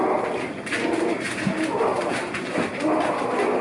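Very young puppies whimpering in repeated short, high cooing cries, with a few light clicks among them.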